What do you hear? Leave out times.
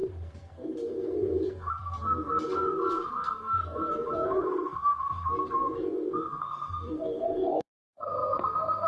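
Several caged zebra doves (perkutut) and other doves cooing at once: short repeated low coos overlap with higher, faster trilled phrases, so no single bird stands out.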